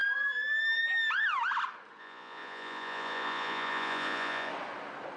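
Fire engine siren sounding a slowly rising tone, then switching to fast up-and-down sweeps for a moment before cutting off about two seconds in. The fire engine's engine and tyre noise then swells and fades, loudest about four seconds in, as it passes.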